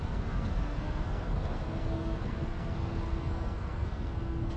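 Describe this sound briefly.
Street ambience with a motor vehicle running close by over a steady low rumble.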